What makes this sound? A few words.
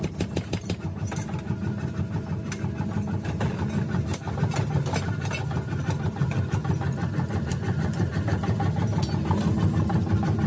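power hammer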